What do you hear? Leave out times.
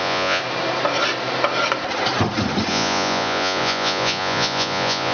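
Plant-based ground meat with diced peppers and onions sizzling in a stainless steel frying pan while a slotted spatula stirs and scrapes it.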